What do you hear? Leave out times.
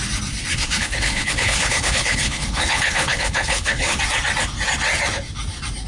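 Green colored pencils shading on paper over clipboards.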